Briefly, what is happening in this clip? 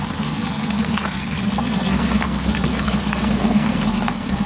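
Sliced potatoes, jalapeños and an onion frying in hot oil in a disco pan: a steady hiss of sizzling with scattered small crackles, over a steady low hum.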